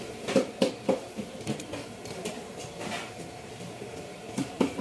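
Ice cubes knocking and clattering against each other and the groupers as the fish are shifted in their ice. There is a cluster of sharp knocks about half a second to a second in and two more near the end, over a steady background hum.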